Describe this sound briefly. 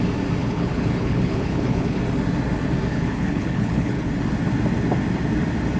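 Truck engine idling steadily, a low hum heard from inside the cab.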